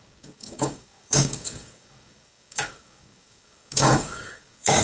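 Small metal scraps clicking and clinking as steel bits from the aluminium dross snap onto and are pulled off a pot magnet: a handful of sharp separate clicks, the loudest about a second in, at four seconds and near the end.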